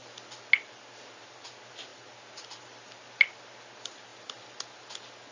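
Samsung Galaxy Note's S Pen stylus tip tapping and ticking on the phone's glass screen while writing: light ticks throughout, with two sharper clicks, about half a second in and about halfway through.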